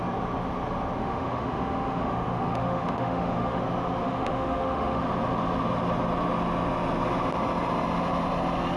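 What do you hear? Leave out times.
Metra bilevel commuter train standing at the platform with its equipment running.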